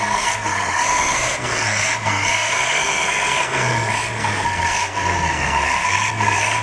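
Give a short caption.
Daihatsu Taft's engine revved up and down in repeated blips through an aftermarket stainless-steel jetbus/SUOS-style exhaust muffler with dual tailpipe tips.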